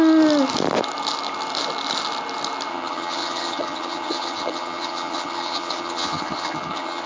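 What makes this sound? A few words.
baby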